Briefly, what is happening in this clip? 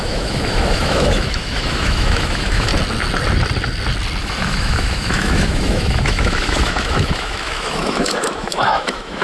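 Wind rushing over the camera's microphone as an Orbea Rallon enduro mountain bike descends a grassy track at speed, mixed with the rolling noise of its tyres and rattling from the bike.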